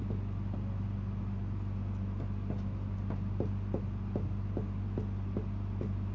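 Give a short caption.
Light, irregular knocks and taps of wooden wall framing being shifted and tapped into place, over a steady low mechanical hum.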